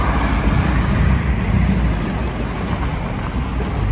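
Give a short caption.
Ford Corcel engine idling steadily.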